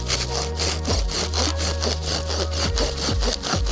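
Folding hand saw cutting through a log with quick, even back-and-forth strokes.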